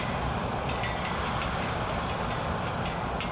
Apartment Rooftop, Raindrops making ping sound
저녁 아파트 옥상, 빗방울이 난간에 떨어지는 소리
서울, 대한민국, 11 August 2019